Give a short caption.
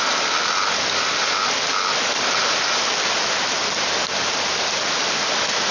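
Fast floodwater rushing, a steady noise.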